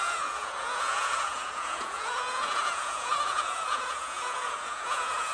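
A flock of chickens clucking and calling over one another in a steady, unbroken chorus of many overlapping short calls.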